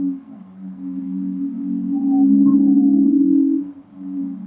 Spark Bridge - Bamboo Wind Flutes
Five 10' high home-made bamboo wind flutes standing vertically in a circle of about 2m diameter. Four thick and one thinner bamboo flute. The wind was rising during the afternoon, a precursor to storm Ciara. The higher pitched notes come from the thinner bamboo. If you would like to commission a set of these wind flutes, then please get in touch.
(SDMixpre10 + 2 spaced DPA4060)
9 February 2020, ~03:00